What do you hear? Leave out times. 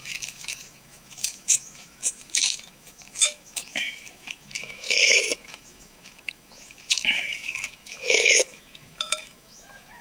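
Close-up mouth sounds of eating: quiet, scattered chewing and lip-smacking of rice and fried dried fish, with a few louder slurps of broth from a spoon.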